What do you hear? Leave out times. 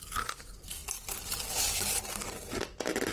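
Crushed ice being crunched and chewed in the mouth, close to the microphone: a dense, steady crackle of crunches.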